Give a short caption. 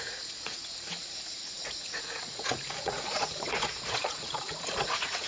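Muddy water splashing and sloshing around a sunken bamboo-pole bridge as it is stepped on and shifted.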